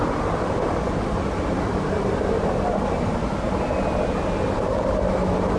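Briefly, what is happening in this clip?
Mil Mi-2 helicopter hovering low, its twin turboshaft engines and rotor running steadily, with a low hum and a faint high turbine whine.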